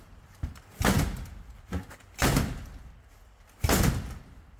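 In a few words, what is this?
axe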